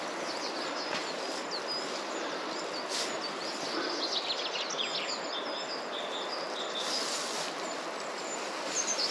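Steady rush of a flowing river with small birds chirping and singing, many short high notes throughout; a few rustles near the end.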